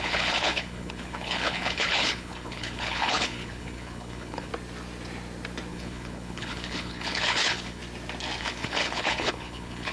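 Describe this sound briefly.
Wrapping paper crinkling and tearing in irregular bursts as a Labrador chews and paws open a wrapped gift, over a steady low hum.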